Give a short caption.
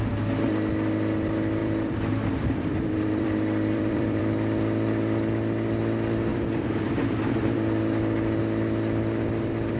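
Engine of a vehicle travelling at highway speed, under steady wind and road noise.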